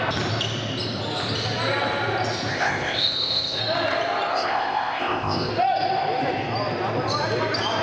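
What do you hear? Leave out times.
Basketball game sound in a gym: the ball bouncing on the hardwood and players calling out, echoing in the hall.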